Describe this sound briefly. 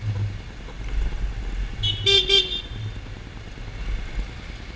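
Yamaha XMAX 250 scooter riding through slow city traffic: a low, steady rumble of its single-cylinder engine and the wind.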